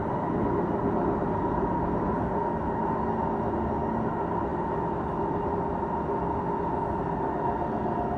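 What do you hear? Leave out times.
Singapore MRT East-West Line train heard from inside the carriage while running along the track: a steady rumble of wheels on rail with a faint steady hum underneath.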